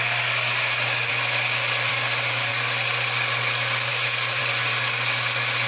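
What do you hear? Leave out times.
Lathe motor and continuously variable-speed belt drive running steadily, a deep hum under a whirring belt.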